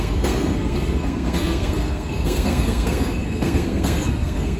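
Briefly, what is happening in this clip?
New York City Subway L train cars running on open-air track: a steady low rumble of wheels on rails.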